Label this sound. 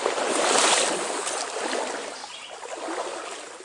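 stream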